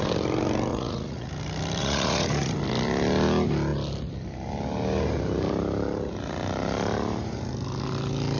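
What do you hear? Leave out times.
A procession of cruiser and touring motorcycles riding past one after another at low speed. The engine sound rises and falls as each bike goes by, with several pass-bys over the stretch.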